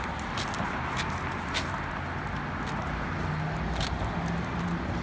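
Car engine running with a low steady rumble, over the rustle of walking and a few light clicks.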